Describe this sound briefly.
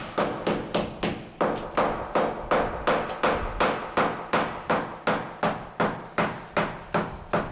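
Hammer driving a chisel into a tiled cement-plaster wall, chipping out tile and mortar.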